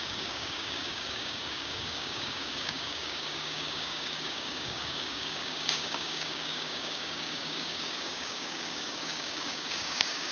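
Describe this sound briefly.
Small woodland creek running with a steady rushing sound.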